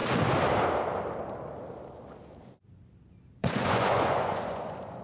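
Two .45-70 rifle shots from a single-shot H&R Handi-Rifle, about three and a half seconds apart. Each is a sharp report followed by a long rolling echo that fades over about two and a half seconds. The first echo cuts off abruptly just before the second shot.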